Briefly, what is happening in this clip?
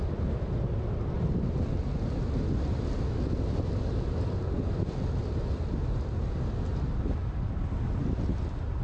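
Steady road and wind noise from a car driving along a city street: a deep rumble with wind buffeting the microphone.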